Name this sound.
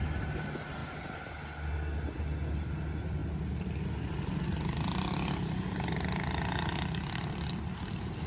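traffic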